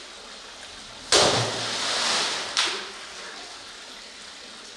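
Well water splashing as it is stirred up around the swimming rat snake and the rescuer's pole: a sudden splash a little over a second in that runs about a second and a half and ends in a sharp knock.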